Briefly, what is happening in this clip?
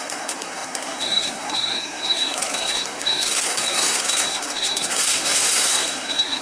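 Clear plastic sealing film rustling and crinkling in irregular bursts as it is pulled and threaded through a tray sealer's rollers, over a steady background hum.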